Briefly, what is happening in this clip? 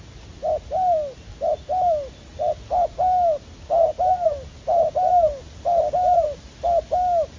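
Spotted dove cooing.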